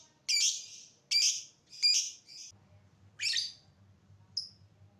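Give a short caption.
Lovebird calling.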